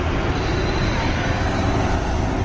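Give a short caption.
Steady street traffic: vehicle engines running with a constant low hum.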